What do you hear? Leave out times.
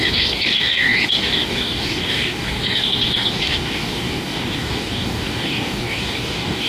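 Several birds calling and singing at once, overlapping chirps, whistled glides and fast trills, over a steady low background hiss.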